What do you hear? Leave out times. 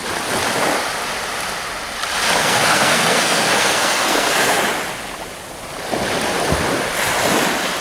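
Baltic Sea surf breaking on the beach.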